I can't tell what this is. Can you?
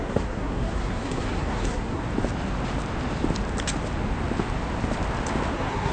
Walking into Chambers Street Station as a Train Arrives (NYC Subway)
Walking into Chambers Street Station as a train arrives (possibly a 3-train). NYC Subway.
*If an MTA announcement is included in this recording, rights to use the announcement portion of this audio may need to be obtained from the MTA and clearance from the individual making the announcement.
mta, new-york, station